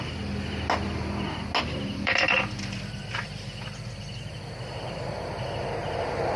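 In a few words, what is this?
twigs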